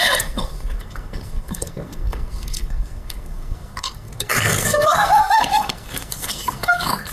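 A person belching loudly about four and a half seconds in, a pitched, wavering burp lasting about a second and a half, after a quieter stretch of faint small clicks.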